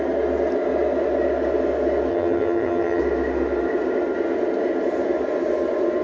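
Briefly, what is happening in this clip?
Large-scale (G-scale) model double-stack intermodal cars rolling steadily along the track, a continuous whir of wheels on rail.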